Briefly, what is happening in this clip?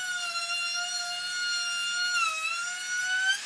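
Handheld trim router running, trimming the edge of a wooden tabletop. Its loud whine wavers and dips, and climbs in pitch several times before settling lower again.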